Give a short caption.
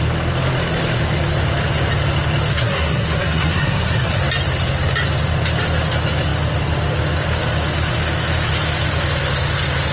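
Vintage Massey Ferguson tractor engine running steadily under load while ploughing.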